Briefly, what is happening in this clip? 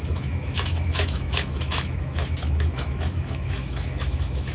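Close-miked eating sounds: crisp fried bhature bread being torn by hand and chewed, with many crackling clicks.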